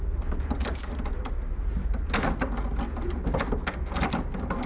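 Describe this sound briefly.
Keys rattling and a key being turned in a door lock: a dense run of metallic clicks and scrapes over a low rumble, starting and stopping abruptly.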